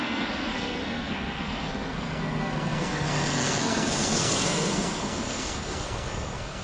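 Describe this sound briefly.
Jet airliners on landing approach passing low overhead.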